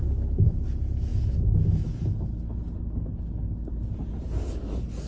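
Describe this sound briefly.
A vehicle engine idling steadily, heard from inside a car cabin.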